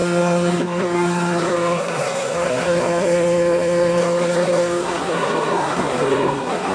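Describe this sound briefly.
The pump motor of a 500-ton hydraulic press runs with a steady hum while the ram squeezes a fitness ball.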